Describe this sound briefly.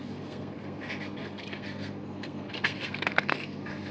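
Pages of a small paper photobook being turned and handled: irregular soft rustles and scrapes of paper, over a steady low hum.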